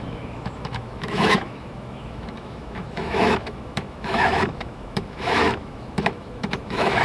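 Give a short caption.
Chainsaw chain being sharpened by hand.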